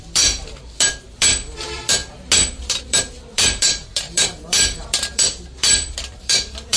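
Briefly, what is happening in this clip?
Hand hammers forging a red-hot steel knife blade on an anvil.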